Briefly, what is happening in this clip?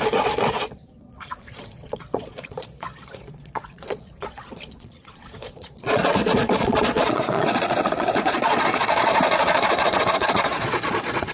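Stiff-bristled hand brush scrubbing grimy plastic TV cabinet parts wet with soapy water, in rapid back-and-forth strokes.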